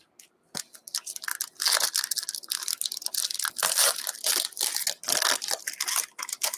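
Plastic wrapper of a 2019-20 O-Pee-Chee hockey card pack being torn open and crinkled: a dense crackling that starts about half a second in and stops about a second before the end.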